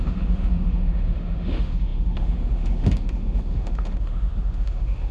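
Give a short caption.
Hummer H2 engine idling steadily.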